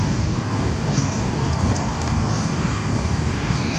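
Steady low outdoor rumble, like wind or distant traffic, with a short high rising chirp repeating about once every second or so.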